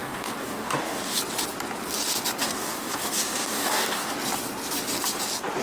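Satin ribbon rustling as it is pulled and tied around a clear plastic box, with a few light clicks and taps from the plastic container being handled.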